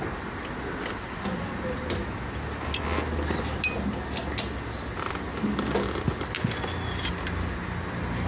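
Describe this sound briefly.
Metal teaspoons clinking against glass tea cups and saucers as jam is spooned out and tea is stirred: a scattered series of sharp clinks.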